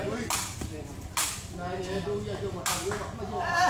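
Sepak takraw ball being kicked during a rally: three sharp, clean smacks, the second about a second after the first and the third about a second and a half later.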